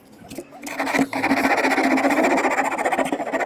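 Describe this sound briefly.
Hand saw cutting through a thin wooden board, heard in short rasping spells with abrupt breaks between them.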